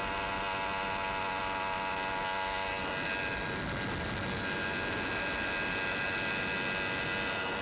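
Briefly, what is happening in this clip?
Two-stroke motorized-bicycle engine with a newly ported 47mm iron-sleeve cylinder and a jog pipe, running steadily at cruising speed.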